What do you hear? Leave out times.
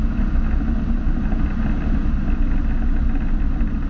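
Tecnam P92 Echo light aircraft's engine and propeller running steadily, heard from inside the cockpit, a loud low drone with cabin wind noise on final approach to land.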